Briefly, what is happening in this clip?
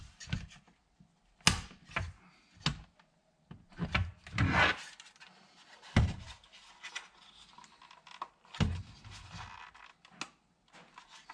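Hard plastic housing of a Totally Integrated Power Module being handled and pressed back together: scattered clicks and knocks with rubbing in between, a few of the knocks sharper than the rest.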